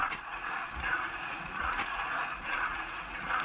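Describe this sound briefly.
Dishwasher mid wash cycle heard from inside the tub: water jets from the spray arms spattering steadily over the dishes and racks.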